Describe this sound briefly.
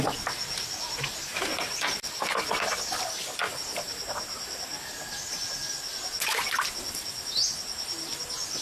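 Water splashing as a wet fishing net is hauled up out of a pond onto a bamboo raft.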